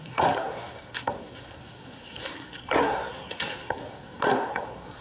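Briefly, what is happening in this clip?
Butcher's knife chopping goat meat on a wooden stump chopping block: sharp chops at an uneven pace, often in runs of two or three, with short pauses between.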